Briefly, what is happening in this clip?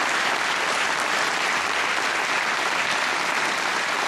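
A large crowd applauding steadily.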